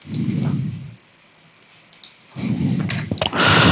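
A few faint computer mouse clicks over a low background rumble, coming in the last second and a half.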